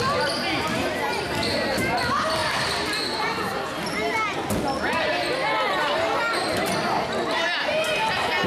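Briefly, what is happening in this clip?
Spectators' voices and chatter in a reverberant school gymnasium, with a basketball being dribbled on the hardwood court during play.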